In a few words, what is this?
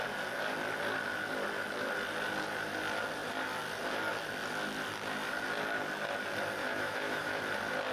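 massage gun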